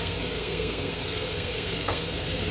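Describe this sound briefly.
Venison steak sizzling steadily in a hot pan on a gas stove, over a steady low hum.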